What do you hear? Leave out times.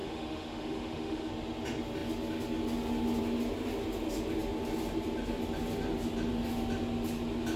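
CityLift glass passenger elevator car riding between floors.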